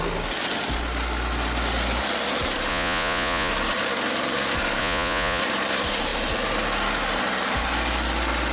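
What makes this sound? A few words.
brushcutter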